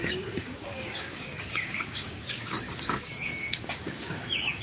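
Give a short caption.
Small birds chirping and calling, with many short rising and falling whistles overlapping, and occasional faint clicks.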